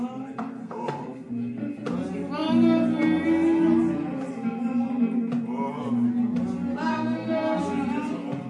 Concert at Der Kanal, Weisestr. - Der Kanal, Konzert mit Polly Tikk
Suddenly in the garage: An amplifier, microphones, a guitar, drums, a delay and also - red wine pave the way for some good vibes and a cross-continental connection. Polly Tikk visits DER KANAL for an unexpectedly beautiful jam session.